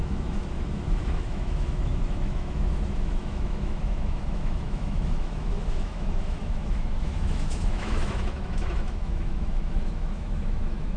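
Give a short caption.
Interior ride noise of a MAN NL243 CNG city bus under way: a steady low rumble of the gas engine, drivetrain and tyres.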